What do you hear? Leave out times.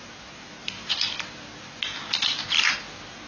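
Plastic pieces of a parrot's puzzle toy clicking and clattering as the bird beaks and pushes coloured discs out of their square tiles. The sharp clicks come in irregular clusters.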